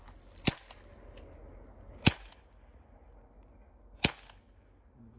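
Air pistol firing three sharp shots, about two seconds apart, at a bottle target.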